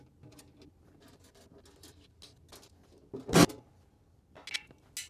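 Small clicks and rattles as screws and the sheet-metal access panel are taken off the base of a Hammer A3-41 jointer-planer, with one sharp knock about three seconds in and two quick clicks after it.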